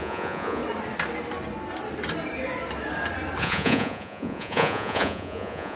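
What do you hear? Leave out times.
Crowd chatter from many voices in a busy indoor public space, with several sharp knocks and clatters.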